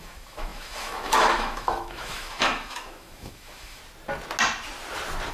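A few separate knocks and clunks from handling equipment, the loudest about a second in, as test leads and probes are picked up and sorted.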